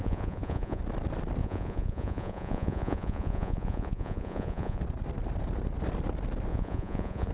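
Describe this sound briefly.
Motorcycle riding at highway speed: heavy, steady wind buffeting on the microphone over a low rumble of engine and road.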